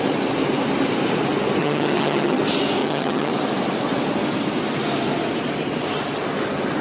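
Steady drone of construction-site machinery running, with a brief hiss about two and a half seconds in.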